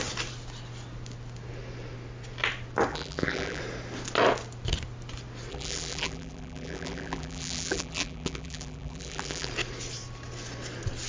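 Round oracle cards being drawn from the deck and laid down on a table: a few separate soft taps and slides of card, with quiet stretches between.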